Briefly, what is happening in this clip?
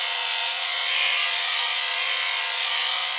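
Grizzly 2x42 belt grinder grinding a steel wrench against its abrasive belt: a rough, hissing grind of metal on the belt.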